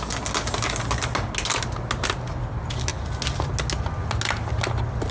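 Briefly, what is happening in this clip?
Husky puppy chewing a plastic water bottle.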